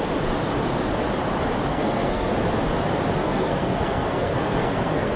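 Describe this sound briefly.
Steady rushing of a fast-flowing mountain river's white water, an even wash of noise without pauses.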